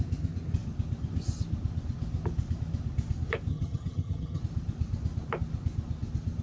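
A kitchen knife knocks sharply on a wooden chopping board while trimming a white radish: a faint knock, then two loud ones about two seconds apart. Underneath, a small engine runs with a steady low chugging throughout.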